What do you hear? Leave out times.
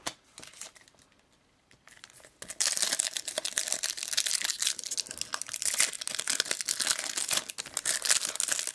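Foil trading-card packet being torn open and crumpled by hand.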